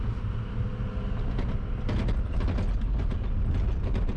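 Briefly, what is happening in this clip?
A large SUV driving over a rough sand track, heard from inside the cabin: a steady engine drone over loud low rumble, with scattered knocks and rattles as it goes over bumps.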